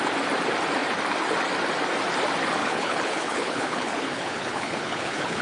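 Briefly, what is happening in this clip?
Steady rush of water pouring down a small waterfall.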